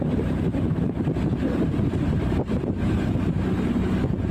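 Outrigger fishing boat's engine running steadily, a loud even drone, with wind buffeting the microphone.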